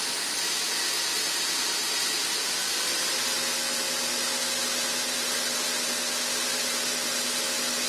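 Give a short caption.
Black Fox ONE 2x72 belt grinder running with a piece of scrap steel pushed against the belt: a loud, steady grinding rasp.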